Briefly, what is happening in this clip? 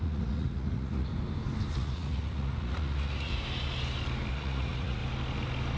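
Cabin sound of a BMW E36 M3's straight-six engine running under way, with road noise.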